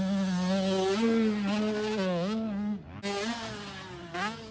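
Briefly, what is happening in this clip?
Dirt bike engine revving on a motocross track, its pitch rising and falling with the throttle and gear changes. It drops away briefly.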